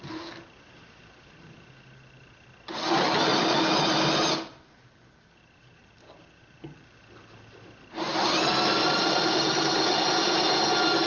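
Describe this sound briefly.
Bosch cordless drill boring a hinge-pin hole about an inch deep through a guide bushing into a wooden box lid. The motor whines steadily in three runs.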